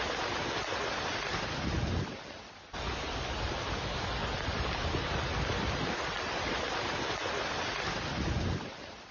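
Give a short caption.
Steady rushing noise of heavy rain and floodwater heard from inside a car driving through flooded streets.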